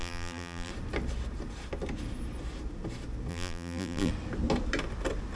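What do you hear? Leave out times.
A Torx T20 screw being tightened by hand into a plastic tail-light mounting ring.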